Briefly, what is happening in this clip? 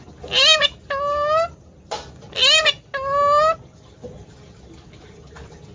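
Pet parakeets squawking.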